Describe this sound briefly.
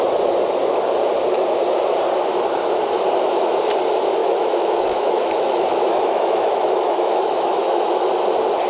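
Ocean surf washing onto the beach: a steady, even rushing noise of waves with almost no rise and fall.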